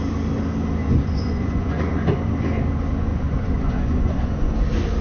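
New York City subway Q train pulling out of a station, heard inside the car: a steady low motor hum with a few knocks from the wheels, growing slightly louder as the train picks up speed.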